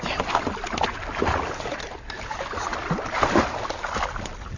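Water splashing and sloshing against a boat's side as a large hooked fish thrashes in a landing net, with irregular knocks and a sharp knock near the end.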